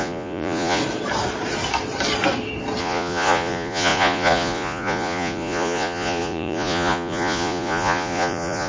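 A spoon stirring liquid in a stainless steel saucepan, with light scrapes and clinks against the pan, as grated palm jaggery is mixed into a hot herbal decoction.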